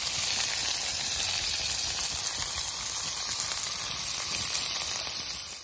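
Kilpatrick oysters topped with diced bacon and Worcestershire sauce sizzling as they cook: a steady frying sizzle that fades out near the end.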